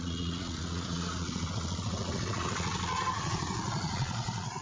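Road traffic, with a motorcycle-like engine running under a steady low rumble.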